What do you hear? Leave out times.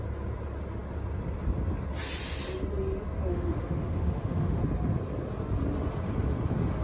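On-board running noise of a New Flyer XDE60 diesel-electric hybrid articulated bus under way: a steady rumble of drivetrain and road that slowly gets louder.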